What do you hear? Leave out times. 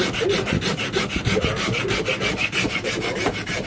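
Hand file rasping back and forth over a solid-wood handle blank in steady, rapid strokes with no break, shaping a penhold table-tennis racket handle.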